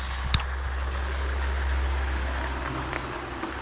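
Low rumble of a road vehicle passing, swelling to a peak about halfway through and fading away. A single sharp click comes just after the start.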